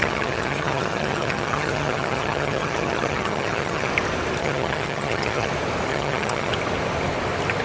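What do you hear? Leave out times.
Steady rush of running water from a babbling stream, with small drips and splashes scattered through it.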